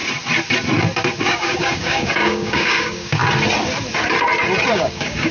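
A metal ladle stirring and scraping sliced onions and tomatoes frying in oil in a large aluminium pot, with repeated clanks against the pot over a sizzle.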